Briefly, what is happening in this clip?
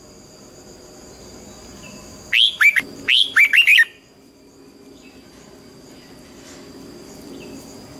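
Red-whiskered bulbul singing.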